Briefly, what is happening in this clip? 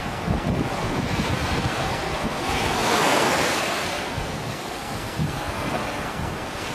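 Surf washing on a beach, with wind buffeting the microphone in a low, uneven rumble.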